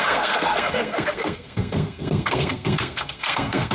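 Quick, heavy footsteps running up wooden stairs, a rapid series of thuds, then a door pushed open near the end.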